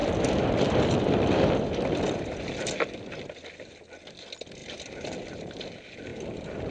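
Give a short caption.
Downhill mountain bike descending a rocky dirt trail: wind rushing over the microphone and tyres rolling over dirt and loose rock, with scattered knocks and rattles from the bike.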